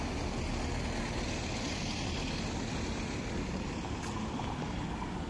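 Steady low rumbling noise, with a single sharp click near the end.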